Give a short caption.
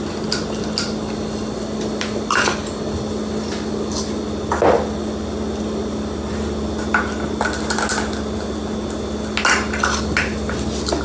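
Scattered light clicks and taps of a measuring spoon against a baking powder can and a glass bowl of flour as baking powder is scooped and levelled.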